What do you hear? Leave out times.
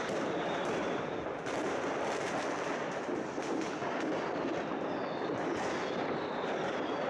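Fireworks and firecrackers going off all around: continuous dense crackling and bangs.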